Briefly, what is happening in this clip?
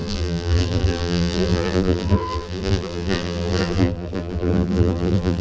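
Rear-loader garbage truck running at the hopper.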